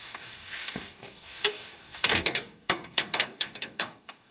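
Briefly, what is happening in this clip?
Hand tools working on a truck's front leaf spring and axle: scattered sharp metallic clicks.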